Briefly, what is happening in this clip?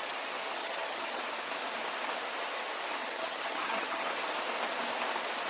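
Heavy rain falling steadily: an even hiss with fine scattered drop ticks.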